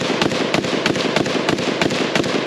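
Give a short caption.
Zastava M77-PS .308 semi-automatic rifle fired rapidly, shot after shot, with the reports echoing.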